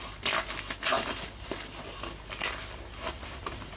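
Light handling of a vinyl LP's cardboard sleeve: a few short, soft rustles and scuffs as the record is turned over in the hands, the clearest about a second in.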